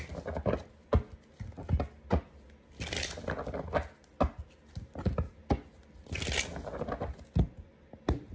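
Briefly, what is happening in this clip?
A deck of tarot cards being shuffled by hand: a quick, uneven run of card taps and slaps.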